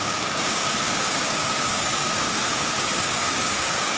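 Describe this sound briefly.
Waterfall pouring into a rock pool: a steady, even rush of water.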